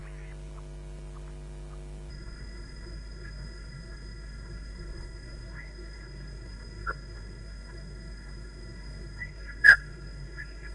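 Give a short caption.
Osprey calling at the nest: scattered short, sharp whistled chirps.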